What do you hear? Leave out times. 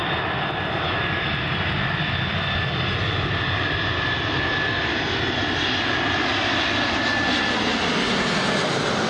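An Airbus A340's four jet engines on final approach, growing steadily louder as the airliner nears, with a high engine whine over the rumble.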